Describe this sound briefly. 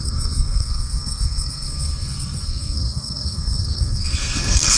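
A steady, high-pitched, pulsing chorus of insects, with a low rumble of wind on the microphone and a few sharp clicks and knocks.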